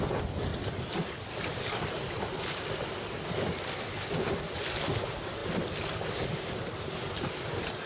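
Wind buffeting the microphone over a choppy sea, with water splashing and washing in short irregular bursts.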